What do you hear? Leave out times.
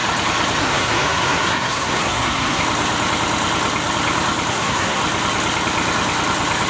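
Tractor diesel engine running steadily under load, driving a stone atta chakki flour mill through a flat belt and pulleys.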